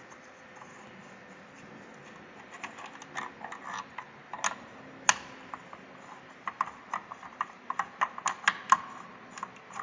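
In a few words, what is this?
handling noise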